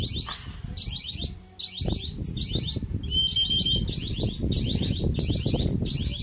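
A high-pitched pulsing buzz repeating about three times every two seconds, over close rustling and handling noise as a tiny zebra dove fledgling is hand-fed.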